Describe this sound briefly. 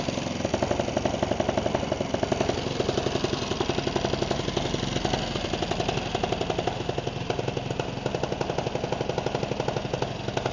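Modified open-class Honda GX200 kart engine, a single-cylinder four-stroke, running with a fast, even firing beat.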